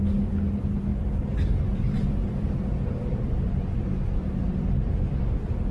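Steady low rumble of room noise, with a few faint clicks.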